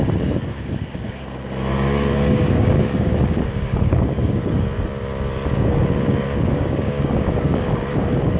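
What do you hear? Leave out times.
A vehicle's engine running under load on a rough, stony dirt track, its note stepping up and down in pitch several times as the revs change, with knocks and rattles from the ground.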